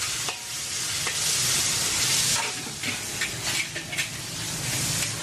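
Food frying in a hot steel wok: a loud sizzle that surges and fades, while a metal spatula stirs and scrapes, striking the wok with repeated sharp clinks in the second half.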